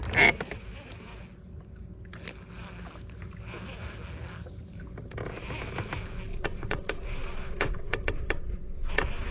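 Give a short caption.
Baitcasting reel worked by hand: short spells of whirring as the handle is cranked, with sharp clicks from handling the reel and spool.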